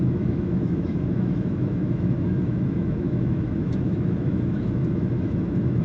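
Steady, low cabin noise inside a Boeing 737-800 in flight: the sound of its CFM56-7B engines and the airflow along the fuselage, unchanging throughout.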